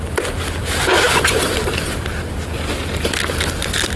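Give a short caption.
A long knife chopping into a green coconut, sharp strikes in clusters with splashy hiss between them. Short rising bird chirps come now and then.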